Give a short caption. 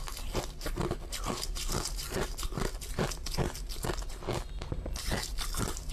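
Close-miked chewing of powdery, crunchy ice.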